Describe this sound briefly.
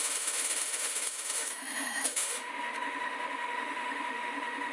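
1959 Friden Flexowriter SFD typing out a pre-punched tape as its reader runs it: a fast, continuous mechanical clatter over the hum of its motor.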